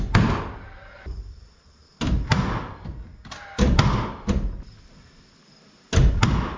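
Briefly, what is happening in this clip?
Nailing into wood framing.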